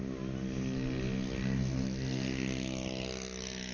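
An engine running steadily, with a brighter, noisier stretch in the middle.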